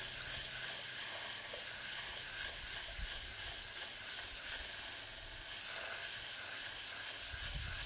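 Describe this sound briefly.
Sandpaper rubbed back and forth on the metal shaft of a standing fan's motor, a steady dry rasping hiss made of quick strokes. It cleans the shaft so that a new bushing slides onto it easily.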